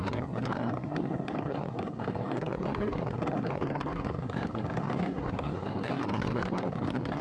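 Wind buffeting the microphone of a moving Yamaha NMAX 155 scooter, with the scooter's single-cylinder engine and road noise running steadily underneath. The rush turns brighter about five and a half seconds in as the speed picks up.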